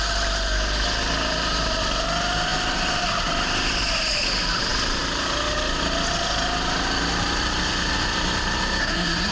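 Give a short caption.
Rental go-kart's small engine heard from on board, its pitch rising as it accelerates and falling back as it slows, over and over through the laps, with a steady low rumble underneath.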